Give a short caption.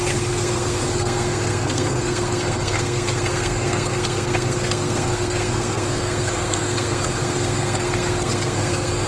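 Steady low hum inside a parked car's cabin, typical of the engine idling, with a faint even tone held above it.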